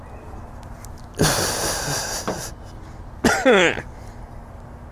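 A man blowing out a lungful of pipe smoke in one long, forceful breath, then a sharp click and a short hoarse vocal sound that falls in pitch, like a cough or gasp after the hit.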